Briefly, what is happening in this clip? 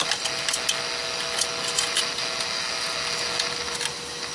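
Irregular clicks and taps of hands handling plastic and metal parts inside a 3D printer's enclosure.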